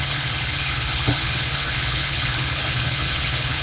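Diced bacon and onion sizzling steadily as they fry in hot oil in a nonstick pan, with one light knock about a second in.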